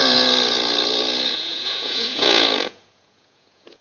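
A long, drawn-out fart noise at a steady pitch, ending in a short louder blast about two and a half seconds in.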